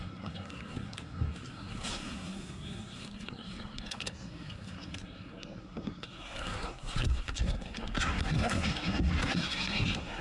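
Handling noise of a baitcasting rod and reel right at the camera. A steady low hum runs for the first half, then from about six and a half seconds in come loud, irregular knocks and rubbing as hands grip and work the rod handle.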